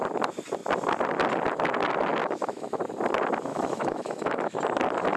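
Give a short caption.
A loaded draft-size sled scraping and rattling over bare dirt ground as a team of Haflinger horses pulls it, with many knocks and clatter.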